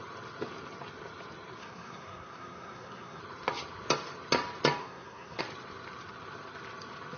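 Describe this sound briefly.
Wooden spatula stirring rice into chicken broth in an aluminium pot, knocking and scraping against the pot in several short bursts over a steady background hum.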